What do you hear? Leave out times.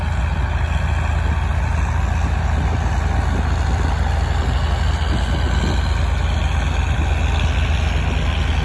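Volvo BM tractors' diesel engines running steadily under load while pulling mounted ploughs, a loud, constant low drone.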